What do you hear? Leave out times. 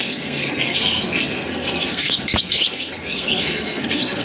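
A flock of lovebirds chattering and chirping steadily.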